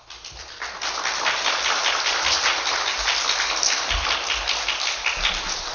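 Audience applauding, many hands clapping; it starts about a second in and tapers off near the end.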